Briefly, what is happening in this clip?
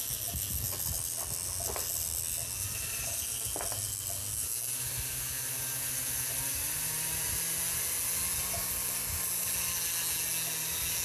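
Flexible-shaft rotary tool running steadily with a small polishing wheel pressed against a gold ring's bezel, finishing the metal smooth: a steady motor whir with two brief clicks.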